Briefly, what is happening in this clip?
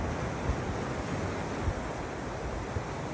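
Ocean surf washing on the shore, swelling and easing, with wind buffeting the microphone.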